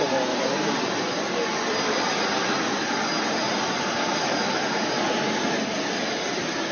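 Steady whine and rush of a parked jet aircraft's turbine, with the chatter of a crowd of voices underneath.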